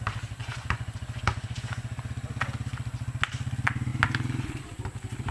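A small engine running steadily in the background, its pitch rising briefly about four seconds in. Over it, sharp irregular knocks of a basketball bouncing on a concrete court.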